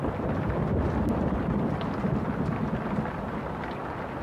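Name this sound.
rumble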